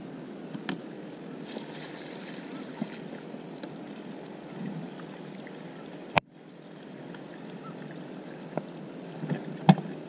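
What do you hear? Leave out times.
Water being changed in a live-bait cooler: water sloshing and splashing, with a few sharp knocks and clicks from handling the cooler and its lid.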